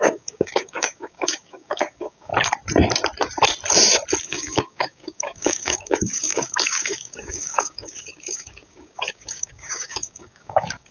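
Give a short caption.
Close-miked eating: biting and chewing, with many small crunches and wet mouth clicks at an irregular pace.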